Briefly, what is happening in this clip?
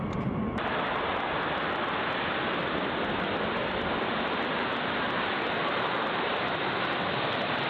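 Eight TF33 turbofan engines of a B-52H Stratofortress at takeoff power: loud, steady jet noise with a thin high whine over it as the bomber takes off and climbs away.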